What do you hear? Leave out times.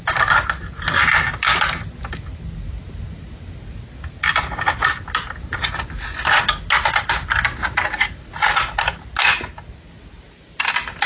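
Hands handling diecast model cars and their packaging: irregular small clicks and light clatter.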